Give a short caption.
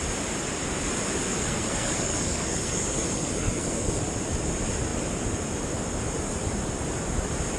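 Ocean surf breaking on a sandy beach, with wind buffeting the microphone.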